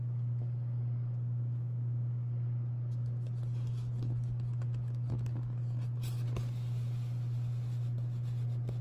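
Steady low hum from a small motorized display turntable as it rotates, with a few faint clicks and one sharper tick a little past halfway.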